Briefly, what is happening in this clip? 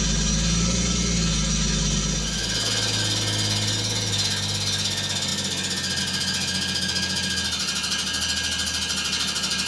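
Toyota 2JZ-GTE turbocharged straight-six, swapped into a BMW E46 M3, running just after its first start.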